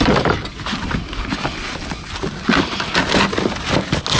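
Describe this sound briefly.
Scrap metal being handled and loaded, giving a run of irregular clanks and knocks.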